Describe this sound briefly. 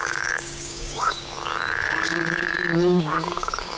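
Frogs trilling.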